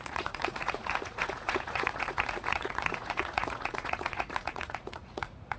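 A small crowd applauding, many hand claps together, thinning out and stopping near the end.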